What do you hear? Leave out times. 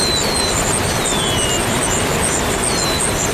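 Outdoor nature ambience: insects trill steadily in a high, pulsing buzz while birds give many short, downward-sliding chirps.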